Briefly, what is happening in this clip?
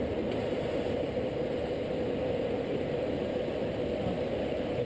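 Steady rush of airflow noise in the cockpit of a glider in flight, even and unbroken throughout.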